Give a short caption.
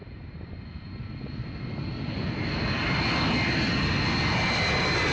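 B-52H Stratofortress's eight turbofan engines at takeoff power.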